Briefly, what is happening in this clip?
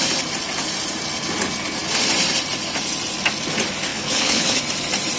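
Large copier or production printer running, its paper-transport rollers and drive making a steady mechanical whir with a faint hum.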